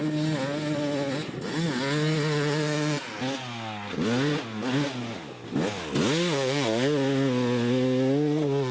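2007 Yamaha YZ250 two-stroke single-cylinder engine revving as the dirt bike is ridden. The pitch climbs and falls with the throttle, chops off and picks up several times in the middle, then holds high and steady near the end.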